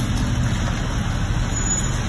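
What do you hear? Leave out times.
Chrysler Pacifica minivan's engine running at low speed as the van reverses slowly, a steady low hum and rumble.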